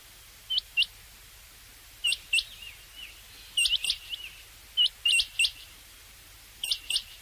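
Rain quail calling: short, sharp, steeply rising notes given in quick pairs, five phrases about a second and a half apart, one of them with three notes.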